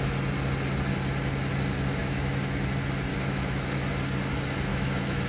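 Steady low hum with an even background hiss.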